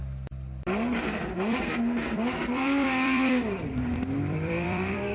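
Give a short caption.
Historic rally car leaving the stage start: the engine idles low.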